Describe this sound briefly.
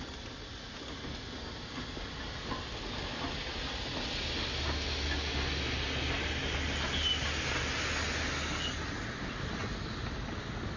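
Narrow-gauge K-28 steam locomotive pulling away.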